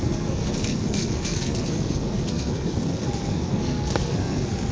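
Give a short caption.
Steady low roar of an Airbus A330's engines and airflow heard from inside the passenger cabin on the landing approach.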